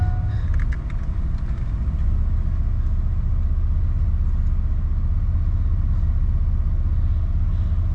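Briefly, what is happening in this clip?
2004 Chevrolet S10 Blazer's 4.3-litre V6 idling steadily at about 1,000 rpm, heard from inside the cabin.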